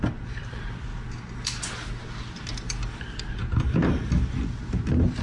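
Pliers bending scored aluminium tabs back and forth to break them off, giving scattered clicks and clinks, with two louder knocks about three and a half and four and a half seconds in.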